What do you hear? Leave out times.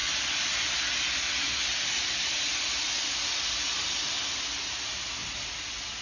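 Steam locomotive 3642 blowing off steam with a steady hiss.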